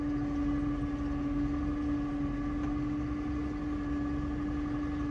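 Tractor engine running at a steady speed, heard from inside the closed cab as an even drone with one strong, constant humming tone.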